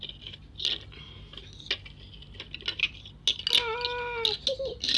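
Hard plastic toy figures clicking and knocking on a tiled floor as they are moved about by hand, in a run of short sharp taps. About four seconds in, a child's voice gives one drawn-out pretend-monster call of nearly a second.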